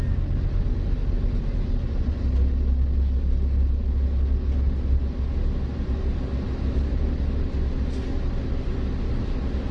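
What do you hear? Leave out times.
Interior noise of a moving double-decker bus: a steady low engine rumble and road noise.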